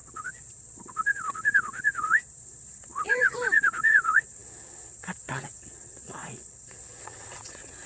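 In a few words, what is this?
insects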